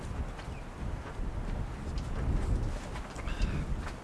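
Wind buffeting the microphone on an open boat deck: a steady, fluttering low rumble.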